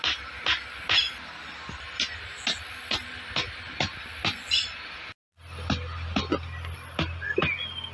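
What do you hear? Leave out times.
Hammer striking the tops of thin wooden stakes, driving them into the soil.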